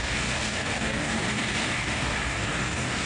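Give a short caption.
Road traffic on a wet city street: a steady hiss of tyres, with the low rumble of passing cars swelling and fading several times.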